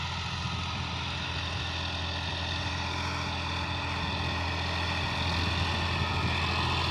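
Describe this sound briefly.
Sonalika DI 50 RX tractor's diesel engine running steadily while pulling a rotary tiller through the soil.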